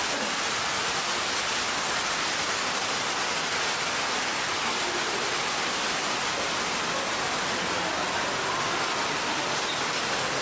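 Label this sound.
ambient noise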